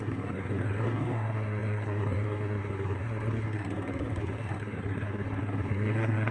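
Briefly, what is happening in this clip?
Quad bike (ATV) engine running steadily while riding along.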